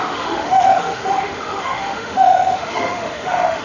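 Indistinct voices of a gathered congregation in a large hall, with short higher voice sounds coming and going and no clear words.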